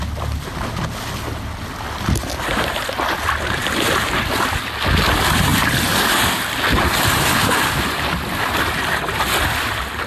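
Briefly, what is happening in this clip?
Wind buffeting the microphone over sea water rushing and splashing past a moving boat, with the boat's motor running low underneath.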